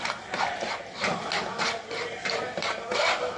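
A metal spoon scraping and rubbing curd through a mesh strainer in irregular scratchy strokes, several a second, to strain it lump-free.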